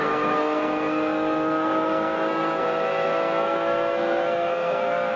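Ferrari 512TR's flat-12 engine heard from inside the cabin, accelerating hard, its pitch rising slowly and steadily with no gear change.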